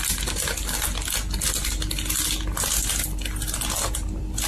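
Clear plastic bags of resistors crinkling and rustling as they are handled, in quick irregular crackles.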